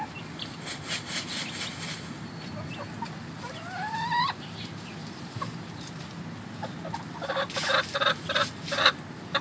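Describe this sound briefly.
Chickens clucking: mostly quiet.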